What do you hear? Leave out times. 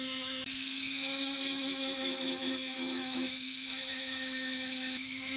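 Handheld rotary tool running with an abrasive bit, a steady high motor whine, as the bit grinds and sands the grooves of a metal ring.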